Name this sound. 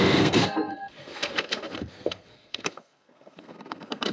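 cordless drill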